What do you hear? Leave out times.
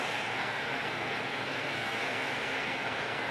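Toshiba TMD-13 CNC vertical boring mill running with its table rotating.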